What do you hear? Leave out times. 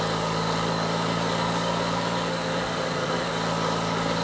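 Yamaha MT-09's three-cylinder engine running steadily while the bike is ridden, its pitch drifting up and down only a little.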